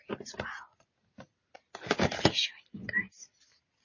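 A girl whispering close to the microphone in short phrases with pauses between them.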